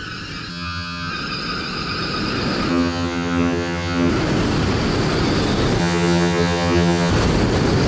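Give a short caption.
Twin-boom human centrifuge running up to speed.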